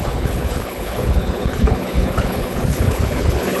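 Hot water from an electric kettle being poured into a stainless steel pot, over the low steady hum of an induction cooker running.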